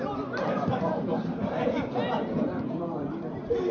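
Several voices calling and talking over one another: footballers shouting to each other on the pitch, with spectators chattering.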